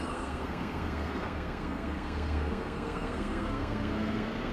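Steady low rumble and hum of background noise, with no distinct event standing out.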